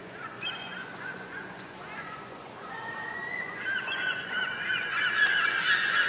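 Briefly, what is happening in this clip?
A flock of birds calling.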